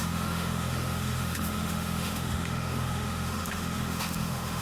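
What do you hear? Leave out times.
Outboard boat motor idling steadily.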